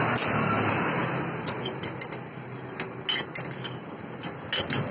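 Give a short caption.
Metal parts clinking and knocking as a toothed saw blade and its mounting bracket are fitted onto an angle grinder by hand.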